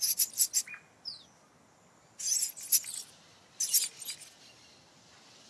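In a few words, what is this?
chirps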